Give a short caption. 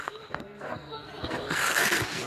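Partly filled plastic water bottle knocking down onto a hard kitchen countertop as it is flipped.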